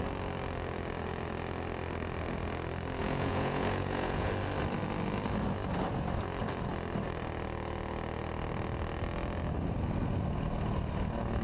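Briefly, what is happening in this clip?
Four-stroke single-cylinder clone kart engine racing at full throttle, heard from on board.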